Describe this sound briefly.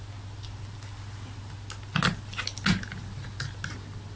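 A handful of small sharp clicks and taps from the plastic back case of a Casio fx-3600Pv calculator, its tiny screws and a precision screwdriver being handled on a desk mat.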